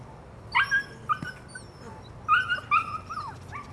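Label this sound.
puppy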